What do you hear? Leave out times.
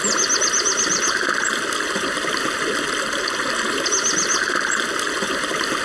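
Forest ambience.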